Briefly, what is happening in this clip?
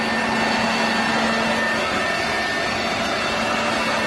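Electric leaf blower running with a high motor whine.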